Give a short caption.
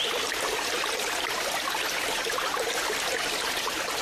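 Steady sound of running water, like a stream.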